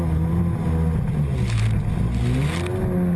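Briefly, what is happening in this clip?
Watercraft engine running at speed.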